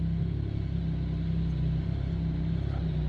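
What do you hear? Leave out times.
Yamaha MT-09's inline-three engine idling steadily while the motorcycle stands at a standstill.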